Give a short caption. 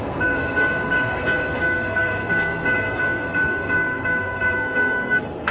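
Rumbling rail noise from a train fading away.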